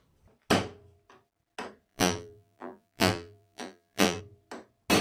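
Hammer tapping on a steel tool held against the dividing head's cast-iron flange: about ten blows roughly every half second, alternating lighter and heavier, each with a short metallic ring.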